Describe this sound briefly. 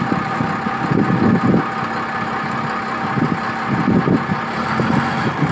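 Pickup truck engine running in reverse gear, with wind buffeting the microphone.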